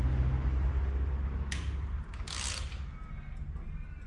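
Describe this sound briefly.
A hand ratchet and socket on a V6 engine's crankshaft bolt clicks in four short bursts as the crank is turned over by hand. A steady low hum runs underneath.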